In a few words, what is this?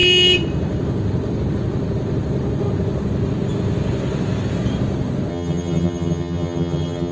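bus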